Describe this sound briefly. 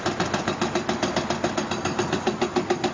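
Excavator demolition.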